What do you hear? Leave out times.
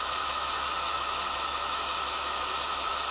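Diesel engine of a JR West KiHa 47 railcar idling steadily while the train stands at the platform, heard from inside the passenger cabin as an even, unchanging hum.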